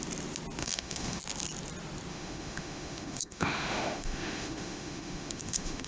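Duct tape being stretched and pressed onto a plastic knife sheath: scattered soft crackles and clicks, with one sharper click about halfway through.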